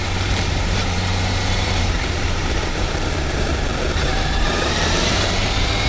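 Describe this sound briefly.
Motorcycle engine under way, its pitch climbing and dropping repeatedly as it accelerates and shifts gears.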